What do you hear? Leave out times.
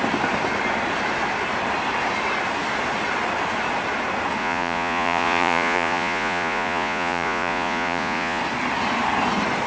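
Brahmaputra Mail's LHB passenger coaches passing at speed close by: a loud, steady rush of wheel, rail and air noise.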